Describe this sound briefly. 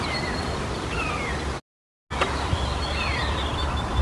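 Wild songbirds singing in the open countryside, many short whistled notes sliding down in pitch, over a steady low rumble of outdoor ambience.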